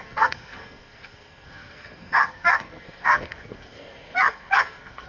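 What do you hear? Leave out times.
Standard poodle barking in protection bite-work training, aroused by a helper's bite sleeve: about ten sharp barks in three quick bursts.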